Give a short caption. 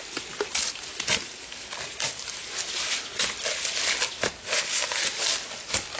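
Hand tool jabbing and scraping into damp soil, loosening earth: irregular sharp strikes with crumbly scraping and crackling of dirt, roots and dry leaves.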